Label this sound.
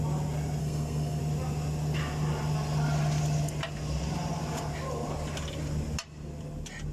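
engine pulley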